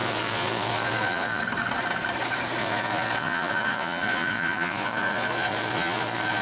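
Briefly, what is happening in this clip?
Vertical band saw running and cutting through a sheet along a curve, the blade rasping steadily over the motor's constant hum.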